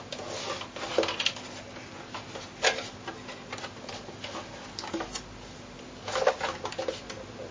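Handling noise from the plastic housing of a HuanYang VFD being turned over in the hands: scattered rubs and rustles with a few sharp clicks, the sharpest about two and a half seconds in, about six and a half seconds in and near the end.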